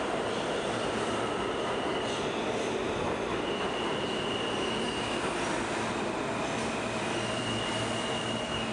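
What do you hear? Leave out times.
New York City Subway R160A-1 train running into an underground station alongside the platform: a loud, steady rumble of steel wheels on the rails, with several brief high-pitched squeals from the wheels and a low, steady hum underneath.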